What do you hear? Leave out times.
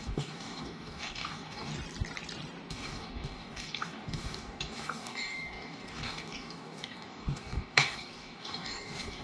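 Bare hands squeezing and turning raw boneless chicken thigh pieces in a thick marinade in a stainless steel bowl: irregular wet squelching and squishing.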